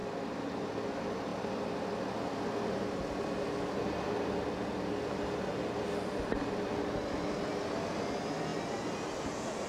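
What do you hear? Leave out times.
Road traffic.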